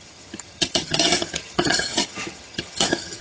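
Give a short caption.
Brass carriage clock case parts and glass panel handled by hand, giving scattered small metallic clicks and taps, in clusters.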